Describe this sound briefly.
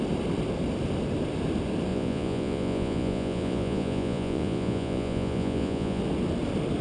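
Whitewater mountain stream rushing over boulders, a steady unbroken wash of water.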